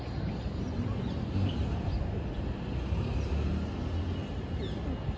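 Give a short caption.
Outdoor city ambience: a low, steady rumble with a few faint, short bird chirps scattered through it.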